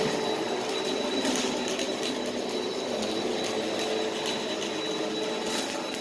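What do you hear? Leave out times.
Upright bagless vacuum cleaner running on carpet: a steady motor hum with a high whine, swelling and easing as it is pushed back and forth. Now and then small bits of debris crunch and crackle as they are sucked up.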